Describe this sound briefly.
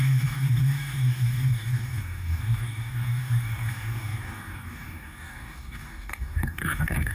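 Wind buffeting an action camera's microphone during a ski run, with skis hissing and scraping over the snow.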